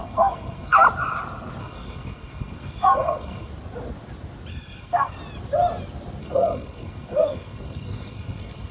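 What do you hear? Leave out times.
A pack of beagles baying on a rabbit track, many voices overlapping in a full chorus.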